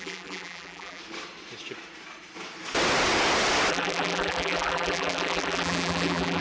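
A string of firecrackers set off in the street, starting suddenly about two and a half seconds in as a dense, continuous crackle of bangs that holds at the very top of the recording's level for about four seconds, then stops near the end.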